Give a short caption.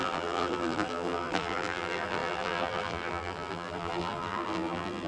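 OO-gauge model steam locomotive with a five-pole armature motor running past: a steady motor whir with wheels clicking over rail joints and points.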